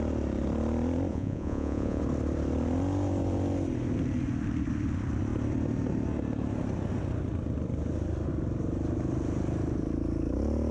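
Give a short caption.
Yamaha enduro dirt bike engine running under way on a gravel track, heard from on the bike.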